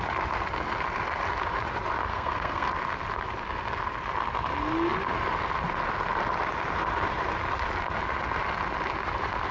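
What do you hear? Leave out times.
Nakto Folding OX electric bike being ridden on a paved path: a steady rolling hiss from its fat tires and running gear, with small scattered clicks and rattles.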